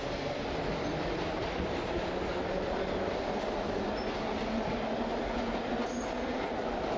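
Vintage New York City subway car running along the track, heard from inside the car: steady wheel and track noise.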